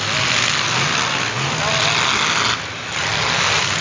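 Demolition derby pickup trucks' engines running hard at high revs, with a brief drop in level about three seconds in.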